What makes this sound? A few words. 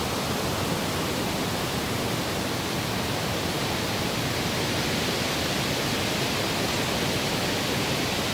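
noise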